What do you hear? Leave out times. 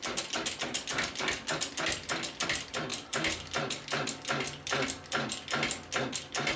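Harbor Freight hydraulic shop press being pumped by hand.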